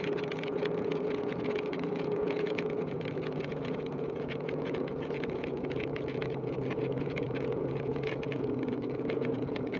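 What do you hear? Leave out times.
Motorcycle engine running steadily at road speed, with wind and heavy rain noise over the handlebar-mounted microphone.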